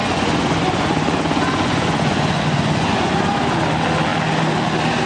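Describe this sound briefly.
UH-60J Black Hawk rescue helicopter flying low overhead: loud, steady rapid rotor-blade chop over the noise of its engines.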